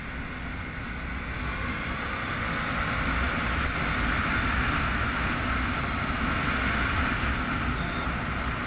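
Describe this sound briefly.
Arctic Cat Big Bore 1000XT engine running under way.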